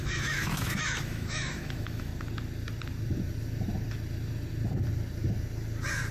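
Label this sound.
crow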